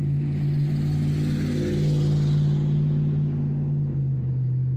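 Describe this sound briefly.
Heavy diesel engine of a tracked demolition machine running with a loud, steady hum.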